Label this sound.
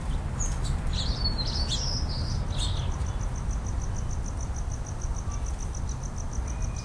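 birds and insect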